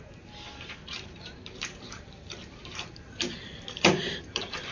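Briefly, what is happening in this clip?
Cats feeding: scattered sharp clicks and taps throughout.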